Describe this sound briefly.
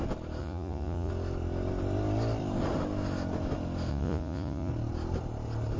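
Dirt bike engine pulling away and riding a motocross track, its pitch repeatedly rising and falling with the throttle.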